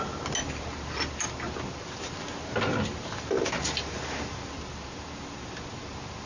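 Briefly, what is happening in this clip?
Hacksaw cutting a thin metal rod, the radiating element of a 440 MHz quarter-wave antenna, cut to length.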